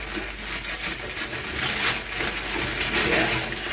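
Packaging rustling and crinkling unevenly as a parcel is unpacked by hand.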